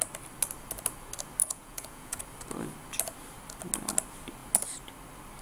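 Typing on a computer keyboard: irregular key clicks, several a second, as a terminal command is entered.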